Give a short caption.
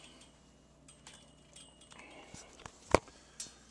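Scattered handling clicks and metallic clinks as an electrical plug is worked into a power strip.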